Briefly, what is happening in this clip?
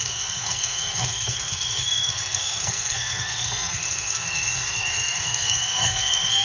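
Miniature turbofan engine model running, its fan spinning with a steady whir and a high whine, and a tone that rises slowly in pitch several times over.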